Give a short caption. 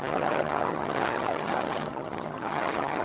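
Sea water splashing and sloshing at the surface, a continuous rushing noise that swells and fades.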